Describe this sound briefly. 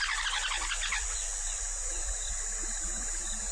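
A steady, high-pitched drone of insects.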